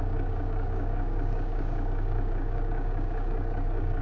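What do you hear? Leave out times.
Mercedes-Benz Citaro city bus's diesel engine running steadily, heard from on board the bus.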